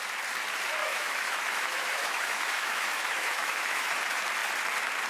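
Audience applauding, a dense, even clapping.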